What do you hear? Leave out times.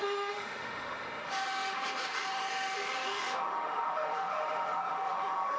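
Truck horns sounding as trucks drive past: a long blast of several tones at once, two short toots, another long blast.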